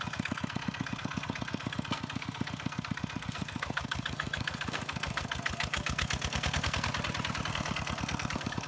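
Kubota walking tractor's single-cylinder diesel engine chugging with rapid, even pulses as it pulls a disc plough through a flooded paddy. It gets louder for a couple of seconds about two-thirds of the way through.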